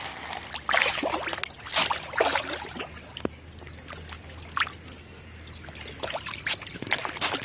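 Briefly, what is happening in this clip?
Fish splashing and slurping at the water surface as they gulp floating feed pellets, in irregular splashes, some louder than others.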